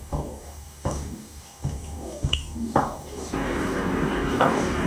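Stirring stick working thick high-build primer in a plastic mixing cup: faint taps, scrapes and soft squelches. About three and a half seconds in, a steady low background hum sets in.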